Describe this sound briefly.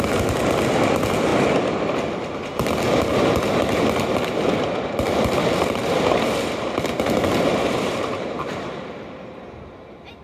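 Fireworks display: a dense, continuous barrage of shell bursts going off one after another.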